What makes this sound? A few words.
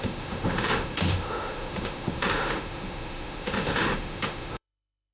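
pull-up bar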